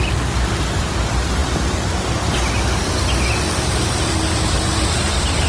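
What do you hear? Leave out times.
Steady outdoor background noise: a low rumble and a high hiss, with a few faint short chirps and soft clicks scattered through it.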